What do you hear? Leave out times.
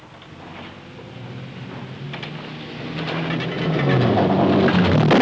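Test car's engine accelerating as it approaches, growing steadily louder and rising in pitch.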